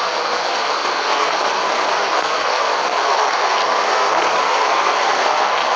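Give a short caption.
Yikong YK4102 Pro 1/10-scale RC crawler driving on a trail.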